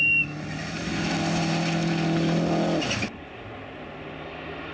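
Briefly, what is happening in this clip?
Rally cars, among them a Mitsubishi Lancer Evolution, driven flat out on a gravel stage: engines revving up and dropping back through gear changes, with gravel spraying from the tyres. The sound comes in several short passes cut one after another, and two of them carry a high steady whine.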